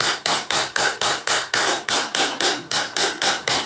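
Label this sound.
mallet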